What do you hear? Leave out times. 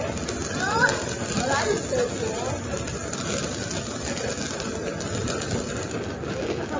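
Ground fountain firework spraying sparks.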